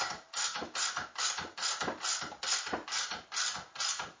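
Hand ratchet clicking in quick back-and-forth strokes, about three a second, as it winds down a bolt-on valve spring compressor to compress a valve spring and expose the keeper groove.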